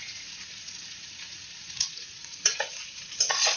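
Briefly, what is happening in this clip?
Metal spatula tapping and scraping in a kadhai of peanuts, onion and green chillies frying in oil.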